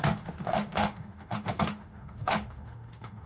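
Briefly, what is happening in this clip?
Plastic cat track toy rattling and clattering as a cat bats at it.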